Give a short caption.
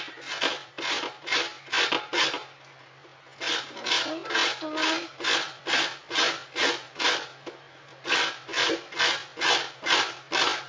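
Broccoli being grated on a metal hand grater to make broccoli rice.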